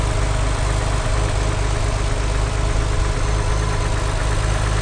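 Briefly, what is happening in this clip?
BMW E36 M3's 3.0-litre inline-six, already warm, idling steadily, with a light rattle that the owner says every one of these engines has and is not bad.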